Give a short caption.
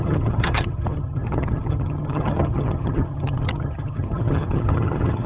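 ATV (quad bike) engine running as it rides a bumpy dirt trail, a strong low rumble whose pitch wavers with the throttle, picked up by a GoPro in its waterproof case mounted on the quad, with wind noise and occasional sharp knocks.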